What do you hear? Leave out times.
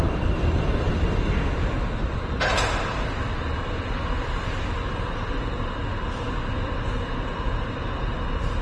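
Steady machinery rumble and hum inside a large metal building.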